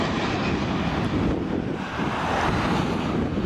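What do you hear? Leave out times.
Liebherr scrap-handling machines working a scrap metal pile: diesel engines running.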